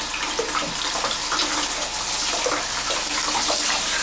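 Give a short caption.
A handheld salon shower sprayer runs a steady stream of water through thick, wet, tightly curled hair, and the water splashes into the backwash basin.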